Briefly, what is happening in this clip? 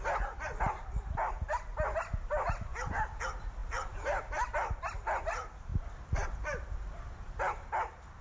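A dog barking rapidly and without pause after being left alone in a kennel enclosure: the distress of a dog with separation anxiety.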